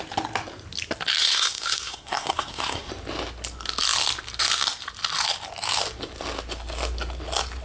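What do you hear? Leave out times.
Close-miked eating sounds.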